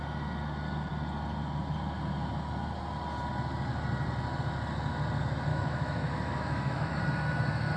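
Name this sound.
tractor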